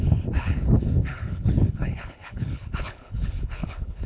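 A man panting hard in quick, even breaths while jogging under a heavy loaded bergen, with scuffing footfalls on a stony path.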